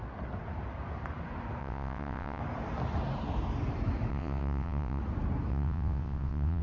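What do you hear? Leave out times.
City street traffic.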